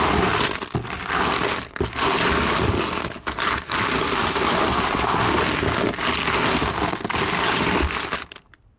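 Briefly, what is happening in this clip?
Small tumbled stones and crystal chips rattling and clattering against each other in a plastic bin as they are stirred and shifted by hand.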